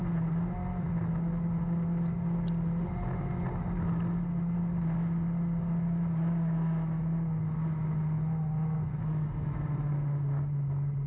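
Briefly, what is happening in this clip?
Dirt-track race car's V8 engine heard from inside the cockpit, running loud and steady while its pitch slowly falls.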